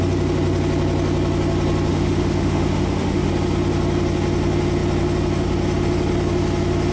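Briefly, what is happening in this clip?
Jaguar F-Pace SVR's supercharged 5.0-litre V8 idling steadily through its valve-controlled exhaust.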